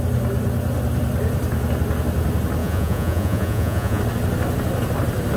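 Consul Facilite 10 kg top-loading washing machine spinning its basket in the spin cycle, the motor and drum giving a steady low hum. The machine is running on test after a mechanical overhaul.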